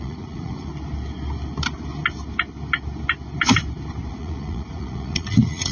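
Steady low rumble of distant road traffic, with a run of six sharp ticks at about three a second and two soft knocks from the phone being moved in the hand, the first about three and a half seconds in.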